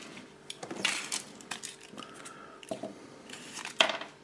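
Foil-wrapped chocolate shell halves of a Kinder Surprise egg being handled and pulled apart: light foil crinkles and small clicks, with a sharper click about four seconds in.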